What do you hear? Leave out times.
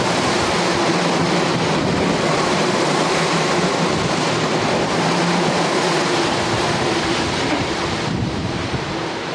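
Electric commuter trains at a station platform. First comes a low, steady hum from a train standing at the platform.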